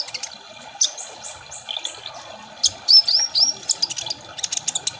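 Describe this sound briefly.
Several kolibri ninja sunbirds singing together: a dense stream of overlapping high-pitched chirps, twitters and quick trills.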